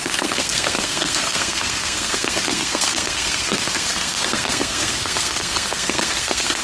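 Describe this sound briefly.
Steady rain falling, with many sharp, irregular drops striking close by.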